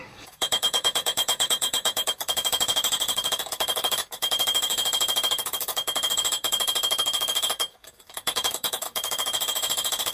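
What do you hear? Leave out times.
Blacksmith's hand hammer striking a hot iron brake bar on an anvil in fast runs of blows, the anvil ringing with each run.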